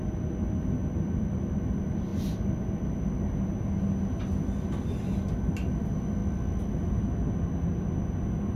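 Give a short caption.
Inside the driver's cab of a Škoda Panter electric multiple unit under way: a steady rumble of the running train on the rails.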